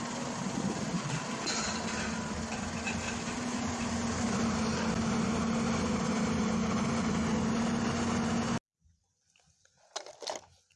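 Mitsubishi Canter dump truck's diesel engine running as the truck drives across a dirt yard, with a steady low hum that grows louder about halfway through. The sound cuts off suddenly near the end, followed by a couple of brief knocks.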